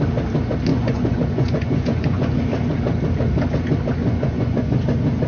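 Top-loading washing machine running with hot water in its tub during a machine-cleaning wash: a steady low hum with a rapid, even pulsing, about four a second.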